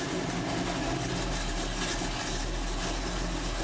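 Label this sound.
truck engine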